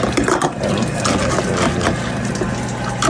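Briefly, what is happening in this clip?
Water poured from a plastic scoop into a stainless steel bowl of dry dog kibble and stirred in, with a turtle tank's filter running steadily in the background.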